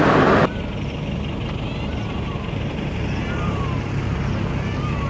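A loud rush of noise cuts off suddenly under a second in. It leaves a quiet outdoor background with several short, falling whistled calls from a bird, about one every second or so.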